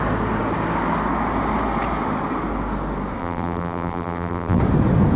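Steady road traffic noise with a low engine hum underneath. About four and a half seconds in it cuts abruptly to wind buffeting the microphone.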